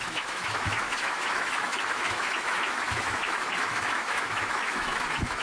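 An audience applauding, a steady patter of many hands clapping that starts abruptly at once.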